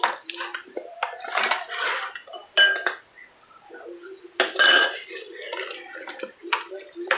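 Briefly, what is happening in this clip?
Hands rubbing seasoning into a raw whole chicken in a stainless steel bowl, with irregular wet handling noises and knocks against the bowl.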